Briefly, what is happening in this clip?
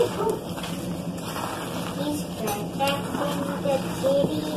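A child talking faintly in the background in short phrases, over a steady low hum.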